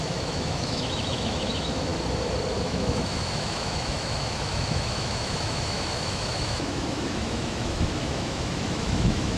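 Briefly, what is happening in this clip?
Outdoor woodland ambience of rustling leaves and wind noise.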